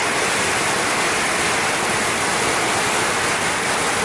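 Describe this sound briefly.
A long string of firecrackers burning, the bangs so rapid that they merge into one steady, loud crackle.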